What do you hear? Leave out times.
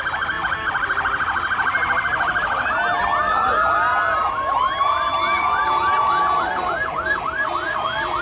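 Several ambulance sirens sounding at once, overlapping.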